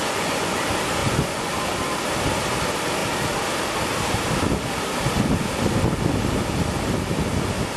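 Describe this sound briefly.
Steady rushing of water pouring over a low check-dam cascade on the Kaveri river.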